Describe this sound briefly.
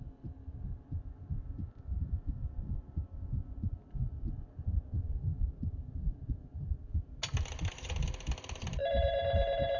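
A low, irregular pounding throb that grows louder, like a heartbeat in the soundtrack.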